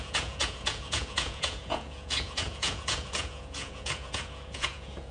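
Kitchen knife chopping spring onion on a wooden cutting board: quick, even strokes about four a second, thinning out and stopping near the end.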